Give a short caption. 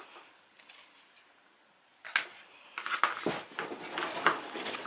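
Thin white plastic window-blind slats and cut plastic plant labels being handled: irregular clicks, taps and rustling as the strips knock and slide against each other.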